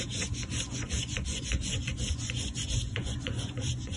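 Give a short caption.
Black oil pastel stick rubbing and scratching across drawing paper in a faint, continuous run of short strokes.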